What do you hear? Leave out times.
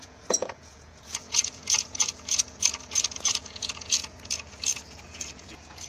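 Metal clinks and knocks of steel hand tools working on a Cat 3512B engine block during cylinder liner removal, over a steady low hum. The knocks come in clusters.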